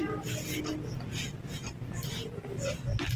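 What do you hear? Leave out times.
A hand mixing flour and water into dough in a steel bowl.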